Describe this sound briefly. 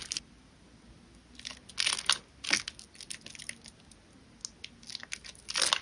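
Soaked, mushy Bio Mio bio-soap bar being lathered, with wet crackling and squishing of thick foam.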